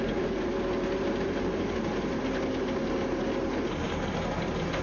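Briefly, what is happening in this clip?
Grain threshing machine running steadily at working speed, together with the engine that drives it: a loud, unbroken machine noise with a steady hum.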